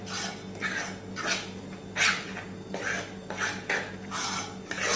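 Thick herb batter being stirred and scraped in a saucepan, a wet scraping stroke about twice a second.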